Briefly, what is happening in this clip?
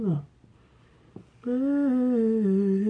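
A woman humming a slow gospel tune.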